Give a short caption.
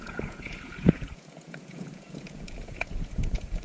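Underwater sound picked up by a submerged camera: a muffled, hissing water ambience with many scattered sharp clicks and crackles.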